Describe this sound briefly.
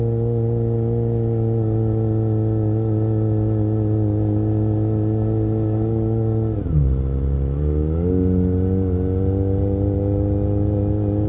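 Kawasaki Ninja ZX25R's inline four-cylinder engine, through an aftermarket Akrapovic exhaust, running at steady revs under way.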